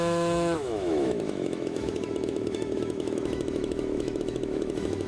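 Engine of a Corsair RC model plane running steadily at high revs, then throttled back about a second in, its pitch falling quickly and settling into an uneven, pulsing idle.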